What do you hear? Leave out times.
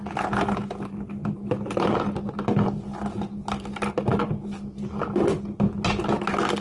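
Irregular clicks and clatters of hard plastic as a toy mini claw machine's prize chute and its plastic capsule balls are handled, over a faint steady hum.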